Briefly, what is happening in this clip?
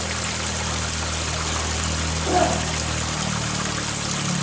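Water pouring from a pipe and splashing steadily into the still water of a pond, with a low steady hum underneath.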